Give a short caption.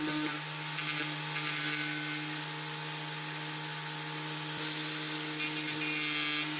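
Dremel Moto-Saw compact scroll saw running with a steady hum, its blade cutting through thin fibreboard, with stretches of rasping as the blade bites into the wood.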